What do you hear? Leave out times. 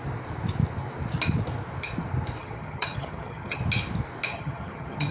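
Red chopsticks clicking and scraping against a white ceramic plate as they stir a plate of black-sauce noodles: a dozen or so sharp, irregular taps, with soft wet chewing underneath.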